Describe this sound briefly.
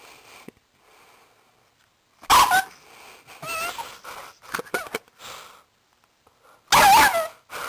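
Pug whining and barking.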